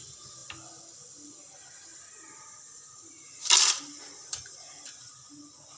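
Tapioca chip slices frying quietly in hot oil, the sizzle now low, which is the sign that the chips are cooked through. About three and a half seconds in, a short metal clatter from the wire spider skimmer, with a few light clicks around it.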